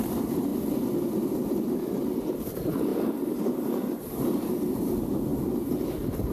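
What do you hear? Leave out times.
A snowboard carving down groomed snow: the board's edges scrape and hiss steadily across the surface, with now and then a short knock as it hits bumps. Wind rushes over the body-mounted camera's microphone.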